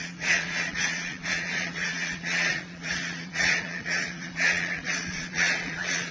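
A child's quick, labored breathing, two or three noisy breaths a second, over a steady low hum.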